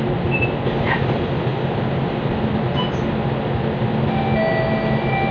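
Steady engine rumble inside a double-decker bus as it draws up and stands at a bus stop, with faint high tones near the end.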